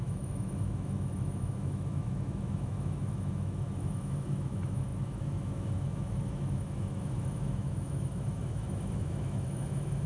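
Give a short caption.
Cockpit noise of a Cessna Caravan's PT6A turboprop engine and propeller in cruise flight: a loud, steady low drone with a thin high whine above it, heard from inside the cabin.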